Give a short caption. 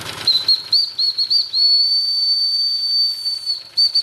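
Wilesco D32 model steam engine running with a steady hiss.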